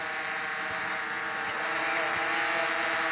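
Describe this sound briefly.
Quadcopter with four RCX 2214 950 KV brushless motors spinning DJI 10 x 3.8 propellers, flying.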